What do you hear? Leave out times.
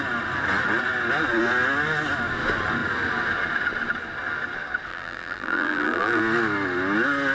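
1989 Honda CR250's single-cylinder two-stroke engine, heard from onboard the bike, revving up and falling back again and again as the rider works the throttle and gears around a motocross track.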